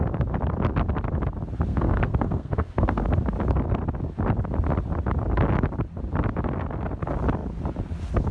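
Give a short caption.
Wind buffeting the microphone on a sailing boat at sea, over the wash of the water.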